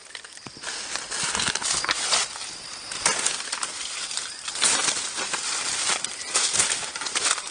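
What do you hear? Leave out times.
Footsteps crunching through dry leaf litter and twigs, with leaves and branches brushing against clothing, in an irregular run of steps.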